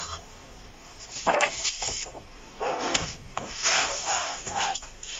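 Paper colouring magazine being handled: its pages turned and closed, then a hand brushing across the cover. A few short, soft rustles and rubs, the loudest about one and a half and three and a half seconds in.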